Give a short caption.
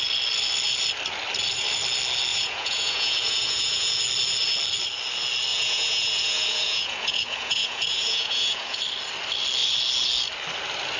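Cordless angle grinder running with a steady high whine as it grinds down the broken edges of a cast-iron band saw table support, prepping them for brazing. The sound dips briefly a few times.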